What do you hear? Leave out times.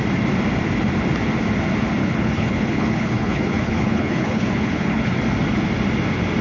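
Steady cabin noise inside a flydubai Boeing 737 on approach: the constant roar of the jet engines and rushing air, with a low steady hum and a fainter high whine running through it.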